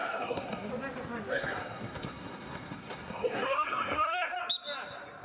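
Football kicked on artificial turf, with a sharp thump about four and a half seconds in, among players' shouts inside an inflatable sports dome.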